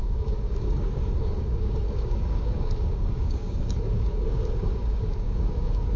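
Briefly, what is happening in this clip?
Wind buffeting a bike-mounted GoPro microphone at racing speed: a loud, steady rumble.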